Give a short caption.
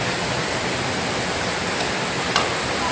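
Steady, even hiss throughout, with a few short sharp clicks as a screwdriver works the screws out of the metal case of a fibre media converter.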